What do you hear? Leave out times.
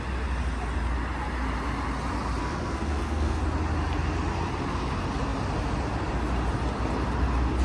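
City street traffic.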